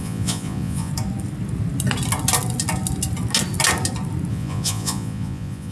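Thick firewood logs burning in a wood stove: irregular crackles and pops over a low, steady rush of flame, the loudest pops about three and a half seconds in, fading out near the end.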